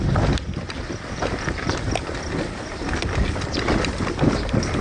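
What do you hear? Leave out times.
Wind buffeting the microphone, a rumbling noise with many small irregular clicks and crunches on top, on the move along a dirt road.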